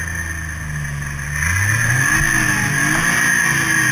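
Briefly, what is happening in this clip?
Snowmobile engine running under constantly changing throttle while riding through deep powder, its pitch rising and falling.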